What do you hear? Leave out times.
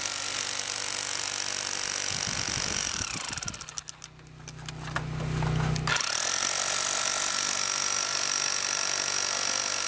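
Corded hammer drill hammering a copper ground rod into the ground, a steady hammering.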